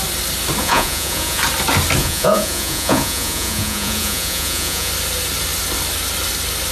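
A bathroom medicine cabinet being opened and rummaged through: scattered clicks and knocks from the cabinet door and the toiletries being handled, with the loudest knocks near the end, over a steady hiss.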